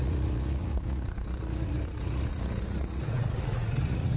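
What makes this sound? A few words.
ATV engine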